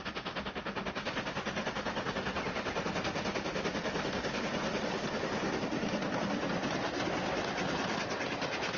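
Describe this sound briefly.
Steam locomotive hauling a train of coaches.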